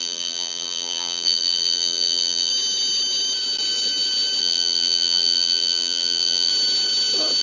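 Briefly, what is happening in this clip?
A small motor whining steadily at a high pitch, with several steady tones over a faint hiss.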